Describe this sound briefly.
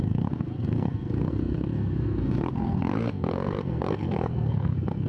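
Honda CRF230 trail bike's single-cylinder four-stroke engine running under throttle up a deep rut.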